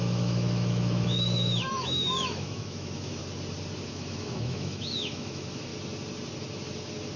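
Wheeled excavator's diesel engine running: a loud steady hum that drops away suddenly about one and a half seconds in, leaving a quieter steady rumble. Short high chirps, like bird calls, come twice around one and a half seconds in and once about four and a half seconds in.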